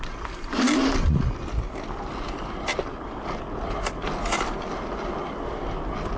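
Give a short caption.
Yugen RX11 electric scooter riding.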